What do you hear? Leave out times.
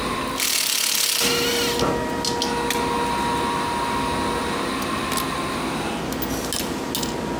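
Workshop tool noise during a dirt-bike teardown.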